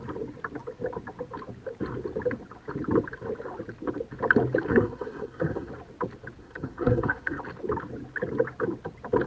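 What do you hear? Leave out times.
Kayak paddle strokes splashing in the water, one after another, with water sloshing against the hull.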